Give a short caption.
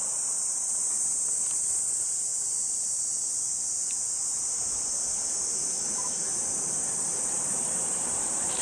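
An electric commuter train runs across a viaduct.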